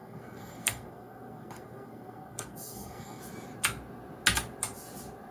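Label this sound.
mechanical keyboard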